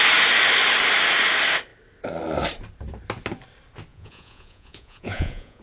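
Philips GC 8620 steam generator iron blowing a loud, steady hiss of steam that stops abruptly about two seconds in. Quiet clicks of handling follow, with a brief breathy sound and a soft knock about five seconds in.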